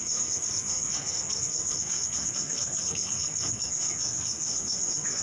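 A cricket chirping steadily, a high, rapidly pulsing trill, with faint scratchy strokes of a marker writing on a whiteboard.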